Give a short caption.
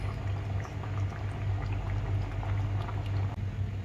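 Creamy white sauce with mackerel bubbling in a pan, many small pops and bursting bubbles over a steady low hum.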